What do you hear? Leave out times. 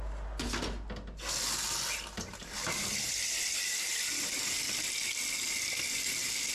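Kitchen tap running hard into a stainless steel sink while a metal bowl is rinsed under it.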